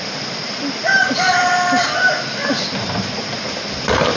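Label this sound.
rooster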